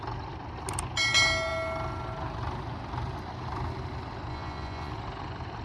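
Belarus tractors' diesel engines idling with a steady low rumble. About half a second in, a sharp metal clank rings briefly before fading.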